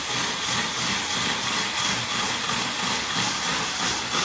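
Hand-cranked Pampered Chef spiral vegetable cutter with its fusilli blade cutting a white onion into spirals. The blade makes a steady rasping crunch through the onion, pulsing evenly with the turning.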